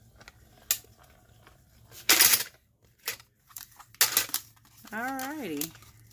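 A small hand-cranked die-cutting machine and its plastic cutting plates being handled as the die sandwich is rolled through and pulled apart: scattered clicks and clacks of plastic and metal, with one short, loud scrape about two seconds in.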